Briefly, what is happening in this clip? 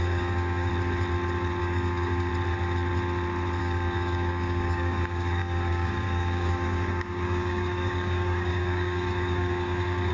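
Weight-shift microlight trike's engine and pusher propeller running steadily in flight, a loud, constant drone with a few brief dips in level.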